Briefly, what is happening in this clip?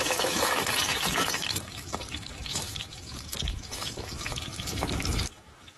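Triangular filled pastries sizzling and crackling in hot oil in a cast-iron skillet.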